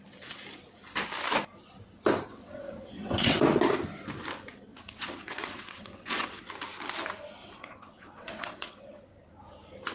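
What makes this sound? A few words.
desoldering pump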